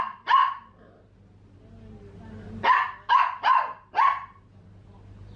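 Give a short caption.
A 14-week-old Papillon puppy yapping in play barks, about twenty short, high-pitched barks in quick bursts of two to five with brief pauses between.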